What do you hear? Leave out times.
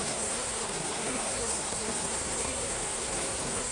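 Rushing water of a small rocky stream, a steady even hiss.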